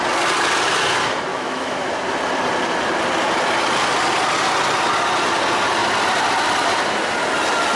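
Diesel locomotive engine running as the locomotive rolls slowly along the platform and passes close by. A thin high tone comes in near the end.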